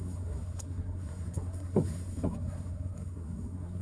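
A futon mattress and padded sleeping bags being shoved into the back of a small car: two dull thumps about two seconds in, half a second apart, over a steady low rumble.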